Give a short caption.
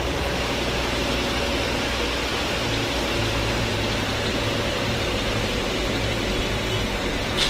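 Steady background hiss with a low hum and a faint steady tone underneath, with no distinct events: room tone.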